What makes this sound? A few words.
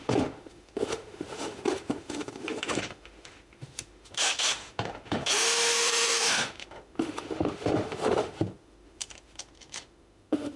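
drill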